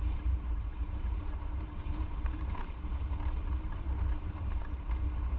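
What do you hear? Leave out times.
Motorcycle riding at a steady speed: the engine runs with an even hum under heavy wind rumble on the microphone.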